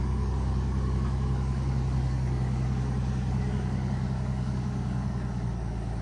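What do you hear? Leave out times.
Engine of a modified timber-hauling truck running steadily and loudly. Its pitch drifts down and up a little.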